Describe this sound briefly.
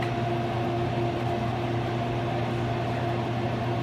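Steady mechanical hum of commercial kitchen equipment.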